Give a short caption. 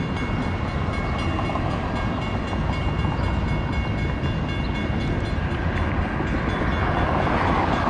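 Wisconsin and Southern freight train's cars rolling steadily through a grade crossing, wheels running on the rails.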